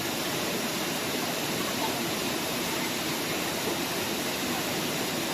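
Small cascades of river water rushing steadily into a pool, a constant even roar of white water, with faint voices of bathers.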